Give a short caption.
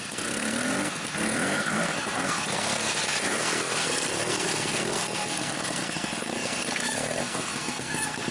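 Trial motorcycle engines revving in repeated short blips, the pitch rising and falling again and again as the bikes are worked over rocks and roots.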